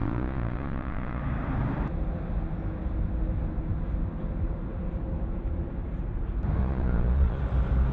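Road traffic: cars passing on a city street, a steady hum and hiss of engines and tyres, with a deeper rumble of a passing vehicle near the end. The traffic noise changes abruptly twice.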